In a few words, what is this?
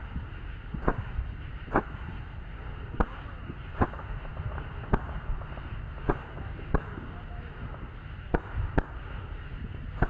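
firework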